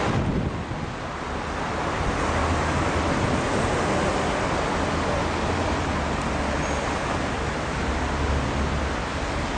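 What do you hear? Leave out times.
Wind buffeting the microphone on the open upper deck of a moving bus, over steady city traffic noise.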